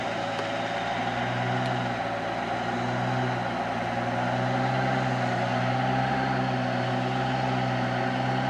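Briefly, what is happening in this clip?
Truck engine running steadily as a log-loaded truck pulls slowly forward.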